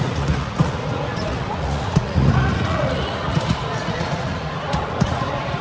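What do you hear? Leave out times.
Volleyballs being hit and bouncing on a hard indoor court, irregular sharp smacks scattered through, with players' voices echoing in a large sports hall.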